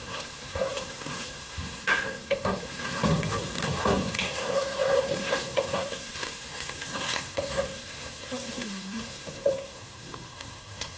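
Sliced carrots tipped into hot oil with onions and spices in a metal saucepan, sizzling as a wooden spoon stirs and knocks against the pan. The clicks and knocks are thickest in the first two-thirds and the sizzle goes quieter near the end.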